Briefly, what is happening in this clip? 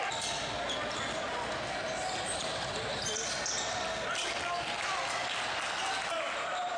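Game sounds of a youth basketball game in a gym: a basketball bouncing on the hardwood court, with background voices of players and spectators echoing in the hall.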